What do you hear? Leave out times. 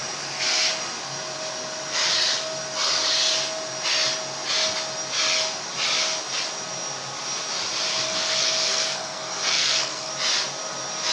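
Vacuum cleaner running with a steady motor whine.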